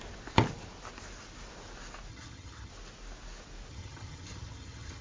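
Handling noise from a model rocket: a single sharp knock about half a second in, then faint rubbing as fingers press a wet decal onto the body tube.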